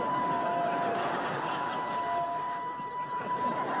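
A thin, steady whistling tone blown on an oversized prop bamboo flute (suling), held for about four seconds with a brief break about a second in, and a lower second note sounding with it through the middle; a small sound for so big an instrument. Light chuckling from the audience underneath.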